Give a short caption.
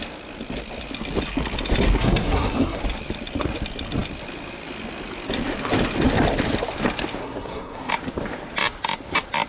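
Mountain bike riding over a rough, rocky trail.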